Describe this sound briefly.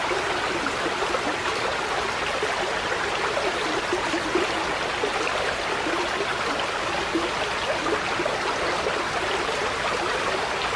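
Stream water flowing steadily.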